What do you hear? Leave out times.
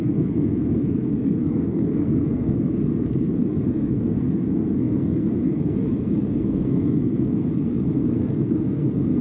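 Jet airliner cabin noise in flight: a steady, low rumble of engines and airflow heard at a window seat.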